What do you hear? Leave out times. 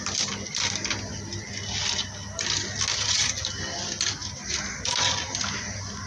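Fingers mixing a wet chili-powder and salt paste in a stainless steel plate, with irregular small metallic clicks and taps against the steel.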